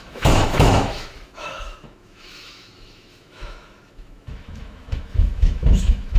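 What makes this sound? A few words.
thumps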